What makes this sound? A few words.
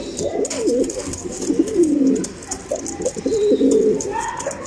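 pigeon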